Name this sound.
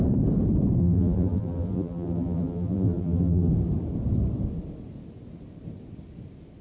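thunder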